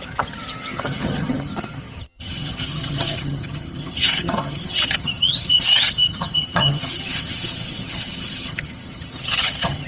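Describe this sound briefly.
A steady high-pitched buzz over outdoor ambience, with a few bird chirps and scattered soft rustles and snaps of leafy greens being stripped and handled.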